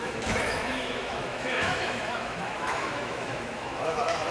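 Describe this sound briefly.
Badminton rally: sharp racket strikes on a shuttlecock at irregular intervals, echoing in a large hall, over nearby voices chatting.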